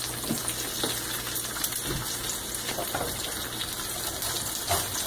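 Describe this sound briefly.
Eggs frying in oil in a cast-iron skillet: a steady sizzle with scattered sharp pops and clicks.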